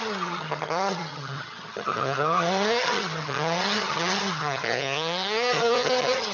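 Mazda RX-7 FD drift car's engine revving hard up and down in quick blips, about once a second, as it drifts, with tyres squealing under it.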